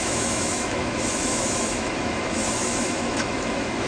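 E-cig atomizer being drawn on while it fires, the clear VG dripped onto it bubbling and sizzling as it heats in the coil, in repeated surges about a second long. This is the 'tail piping' clean, heating VG through the atomizer to flush out old residue.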